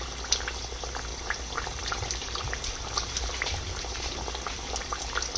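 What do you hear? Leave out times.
Panko-coated rice croquettes deep-frying in hot oil: a steady sizzle dotted with many small pops and crackles.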